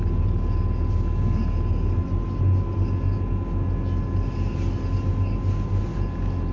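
Inside the cabin of a FEVE series 2900 diesel multiple unit standing at a station platform: the diesel engine idling with a steady low hum, over a faint steady high whine.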